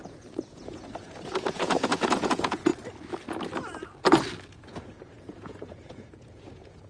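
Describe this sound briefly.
Footsteps crunching over dry, gravelly ground, with a quick run of light rattling clicks in step.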